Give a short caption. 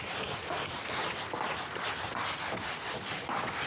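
Rubbing strokes on a whiteboard as it is worked by hand, with a few sharper strokes standing out.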